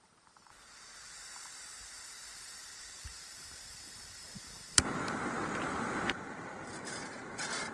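Small isobutane/propane canister stove: gas hissing from the opened valve, then a single sharp piezo-igniter click about four and a half seconds in and the burner lighting and burning with a louder, fuller hiss that eases off slightly a second or so later.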